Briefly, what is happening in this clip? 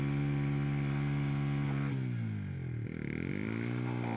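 Motorcycle engine revved up and down again and again.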